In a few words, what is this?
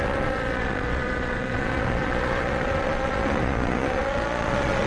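model aircraft motor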